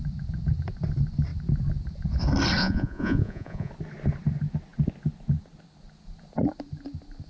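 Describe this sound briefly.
Underwater sound in a swimming pool: a low, uneven rumble of water moving around the submerged camera, broken by many small clicks and a few louder knocks and bubble sounds. A faint, steady high whine runs beneath it and cuts out now and then.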